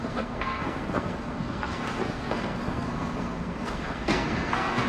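Sounds of a game in play: a steady rushing background noise with a handful of sharp knocks and clicks scattered through, the loudest about four seconds in.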